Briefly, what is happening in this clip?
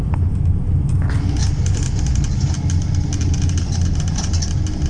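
Bus engine and road noise heard from inside a moving bus's cabin: a steady low rumble with light rattling.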